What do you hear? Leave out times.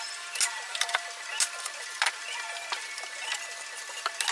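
Plywood parts and hand tools being handled and set down on a wooden workbench: a string of separate sharp knocks and clicks.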